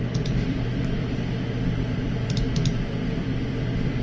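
Computer mouse clicks: two sharp clicks about half a second in, then a quick run of four about two and a half seconds in, over a steady low hum.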